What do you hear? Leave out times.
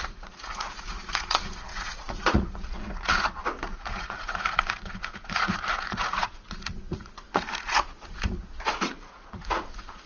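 A cardboard Fleer Retro basketball card box being opened and its card packs handled: scattered taps and scrapes, tearing, and crinkling of the pack wrappers.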